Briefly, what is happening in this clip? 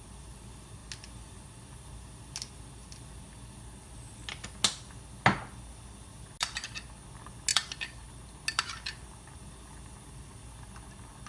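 Metal spoon clinking and tapping against dishes in irregular clusters, a few strikes ringing briefly, over a faint steady hiss from a stainless steel saucepan simmering on a gas burner.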